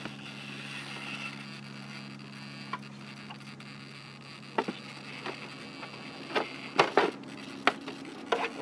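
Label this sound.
handling noise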